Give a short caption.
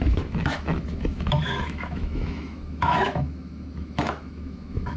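Metal carving fork scraping and tapping on a wooden cutting board as slices of raw deer heart are pushed across it: an irregular string of small scrapes and knocks.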